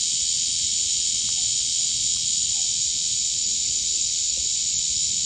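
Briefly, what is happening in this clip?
Steady, high-pitched chorus of crickets and other night insects.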